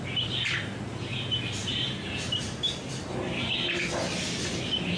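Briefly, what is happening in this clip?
Baby chick and young budgie chirping.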